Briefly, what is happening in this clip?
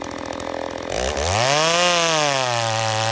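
Stihl MS 290 two-stroke chainsaw cutting fir.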